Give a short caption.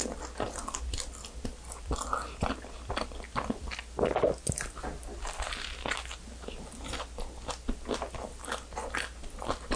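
Biting and chewing a fresh-strawberry mocha bun filled with cream and strawberries: a steady run of small crunches and mouth clicks.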